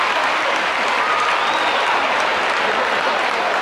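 Arena crowd applauding, a steady wash of clapping with some crowd voices mixed in.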